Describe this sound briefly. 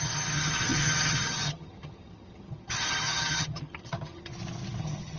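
Electric drill with an 80-grit sanding wheel grinding rust off a stainless steel motorcycle exhaust header.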